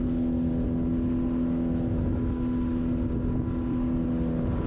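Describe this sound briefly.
Motorboat engine running at a steady cruising speed while the boat is underway, its pitch holding constant, with wind on the microphone.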